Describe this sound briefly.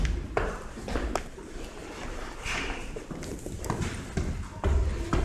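Footsteps climbing stairs, an irregular run of thumps and knocks, with indistinct voices of people nearby.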